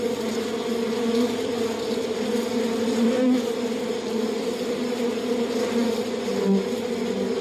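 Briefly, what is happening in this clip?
Honeybees in a hive: a dense, steady buzz of many bees, with a single bee buzzing louder and close by now and then.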